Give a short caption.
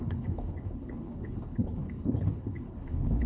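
Engine and road noise inside the cabin of a 2006 Mazda 3 2.0 L on the move.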